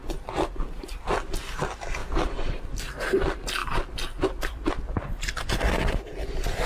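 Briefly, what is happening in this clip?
Crunching and chewing of a bar of frozen ice coated in matcha powder: a dense, steady run of sharp crunches as the ice is bitten and ground between the teeth.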